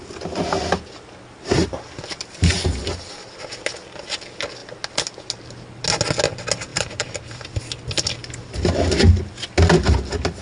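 Trading cards and plastic card sleeves being handled: scattered light clicks and short rustles, busiest in the middle and again around nine seconds in.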